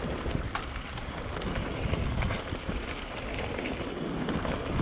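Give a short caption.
Wind buffeting an action camera's microphone on a moving mountain bike, with the bike rattling and knocking over rough ground in many short clacks.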